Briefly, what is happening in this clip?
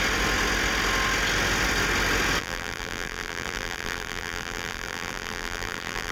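Diesel engines of a wheeled excavator working its boom and bucket and a Massey Ferguson 260 tractor's three-cylinder diesel, running steadily together.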